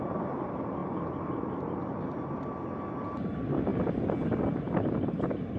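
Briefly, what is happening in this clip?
CH-53E Super Stallion heavy-lift helicopter hovering low, its three turbine engines and seven-blade main rotor making a loud, dense noise.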